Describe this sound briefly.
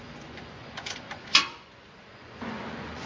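A few metallic clicks from a ratchet and socket on the oil-pan drain plug.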